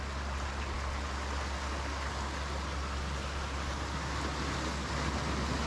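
Steady outdoor background noise: a constant low hum under an even rushing hiss, like moving water or wind, with no single distinct event.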